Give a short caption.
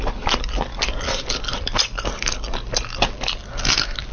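Close-up eating sounds: snail shells being cracked and pulled apart by hand, with biting and chewing, as a dense run of short sharp cracks and wet smacks.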